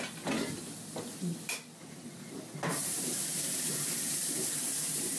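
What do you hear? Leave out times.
Dishes and cutlery clattering as a dishwasher is rummaged through.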